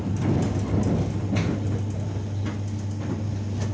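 Running noise heard from inside a moving passenger train: a steady low hum and rumble of the wheels on the rails, broken by several sharp knocks at uneven intervals.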